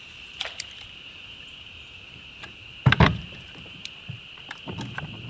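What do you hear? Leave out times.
Scattered knocks and clunks of fishing gear against a boat.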